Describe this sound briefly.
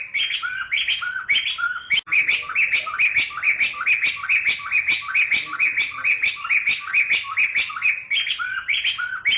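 Sunda laughingthrush (Garrulax palliatus) calling.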